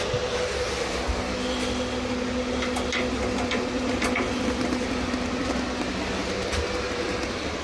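A steady mechanical hum with a few faint clicks and knocks over it.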